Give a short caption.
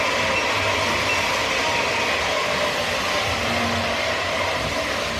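O scale model trains rolling past on the layout's track: a steady rumble of wheels and motors on the rails, with no break.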